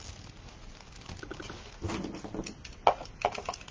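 A plastic zip tie being pulled through and tightened around a wreath pick, with faint rustling and a few sharp clicks about three seconds in. There is a brief low hum about two seconds in.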